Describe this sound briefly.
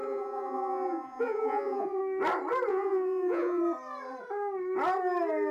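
Two German Shepherd Dogs howling together. Their long howls overlap and rise and fall in pitch, with a few short pauses between bouts.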